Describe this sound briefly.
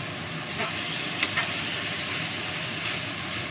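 Rice frying in a nonstick frying pan over a high gas flame: a steady hiss and rumble, with a wooden spatula scraping and knocking lightly against the pan several times as the rice is stirred.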